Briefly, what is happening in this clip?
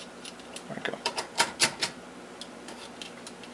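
Small metal clicks and taps from a dial indicator, fitted with a steel bushing and knurled screw, being handled and set against the lathe carriage's depth stop.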